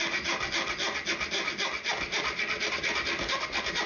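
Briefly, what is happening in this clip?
Saw blade of a Leatherman Super Tool 300 EOD multi-tool cutting a thin metal tube held in a bench vise, in fast back-and-forth rasping strokes.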